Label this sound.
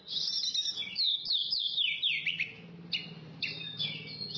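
bush lark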